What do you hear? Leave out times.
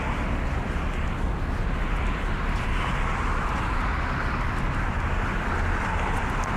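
Road traffic on a city street.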